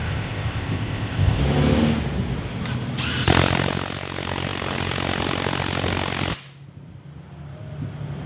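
A DeWalt cordless impact wrench hammers on a bolt of a Honda Click 150 scooter for about three seconds. It starts about three seconds in and cuts off suddenly.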